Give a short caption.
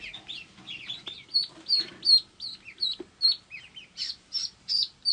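Ducklings peeping constantly: many short, falling peeps overlapping.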